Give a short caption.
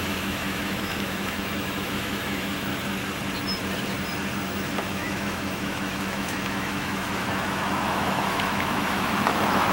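A steady low engine hum, like a vehicle idling.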